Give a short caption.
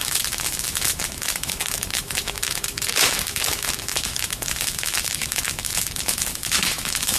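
Dry wood crackling, with several sharp snaps standing out from a steady run of fine crackles: a campfire of dry sticks burning while dead branches are gathered and broken for firewood.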